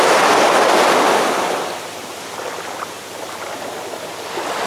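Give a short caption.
Sea waves breaking over shore rocks and washing up a sandy beach.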